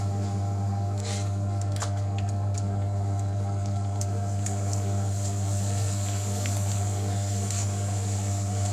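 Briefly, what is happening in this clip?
Hot oil sizzling in an iron karahi as poppadoms fry, the hiss swelling and fading as each one goes in, with scattered sharp clicks of the slotted metal spatula against the pan. A steady low hum runs underneath throughout.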